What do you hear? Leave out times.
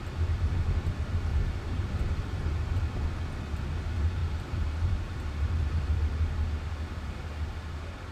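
Road and tyre noise inside the cabin of a Jaguar I-Pace electric car driving on a city road.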